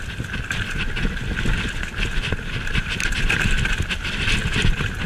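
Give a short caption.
Mountain bike rolling fast downhill on a dirt forest trail: tyres rumbling over the ground and the bike rattling over bumps and roots, with wind buffeting the microphone.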